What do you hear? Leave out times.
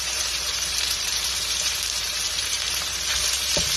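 Corned beef and red onions sizzling steadily in a metal wok.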